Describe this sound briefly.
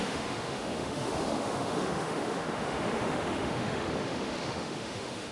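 Small sea waves breaking and washing up a sandy beach, the surf rising and falling.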